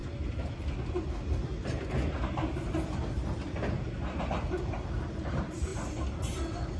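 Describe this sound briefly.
Loaded grain hopper wagons rolling past close by.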